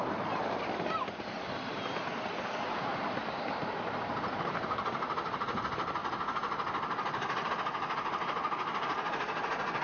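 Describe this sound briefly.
Miniature railway train running along its track, heard from aboard: a steady running noise of wheels and locomotive.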